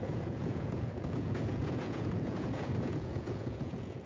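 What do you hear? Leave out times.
Kerala temple-festival fireworks (vedikkettu) in a massed barrage: aerial shells and crackers going off in a dense, unbroken run of overlapping bangs and crackles, very loud with no pause.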